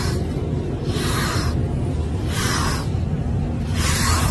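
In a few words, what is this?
pet brush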